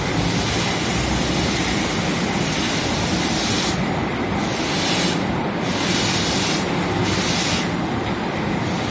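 Steady hiss from a hot clothes iron, heated to its maximum, as its soleplate is wiped clean of dissolved Panadol residue with a cloth. The higher part of the hiss drops away for moments a few times.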